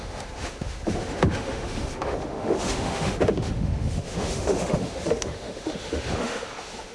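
A kayak being boarded and launched from a gravel shore: knocks and scrapes from the hull, water splashing, then paddle strokes. Wind buffets the microphone throughout.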